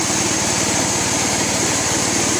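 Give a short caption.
Dry-coffee huller running steadily as it hulls dried coffee beans.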